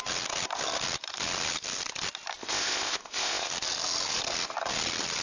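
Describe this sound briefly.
A folding machete's steel blade rubbed hard with sandpaper discs.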